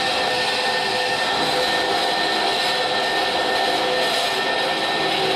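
Jet 7x12 horizontal metal-cutting bandsaw running steadily, its blade cutting through steel square tube, a continuous mechanical noise with a steady high whine.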